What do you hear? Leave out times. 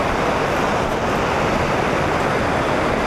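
Steady, loud rushing of a river running high through whitewater rapids.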